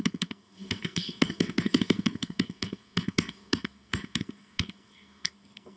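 Computer keyboard keys clicking in a quick, uneven run of keystrokes, which thins out and stops about four and a half seconds in.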